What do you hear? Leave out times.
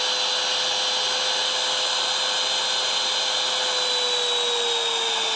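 Compact router with a keyhole bit running at full speed, a steady high whine.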